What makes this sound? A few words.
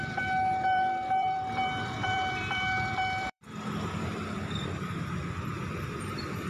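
crossing signal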